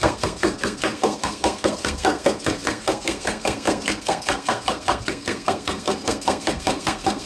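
Wire whisk beating eggs in a small bowl, clicking rapidly and evenly against the bowl's sides at about six strokes a second.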